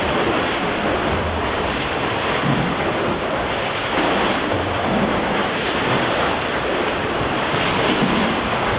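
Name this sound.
swimming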